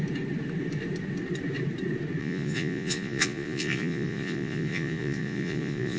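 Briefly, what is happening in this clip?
A handful of faint, sharp metal clicks as star-head (Torx) screws are turned down with a T-handle driver on a truck's shift lever.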